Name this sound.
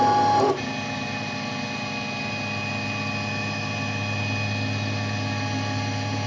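stepper motor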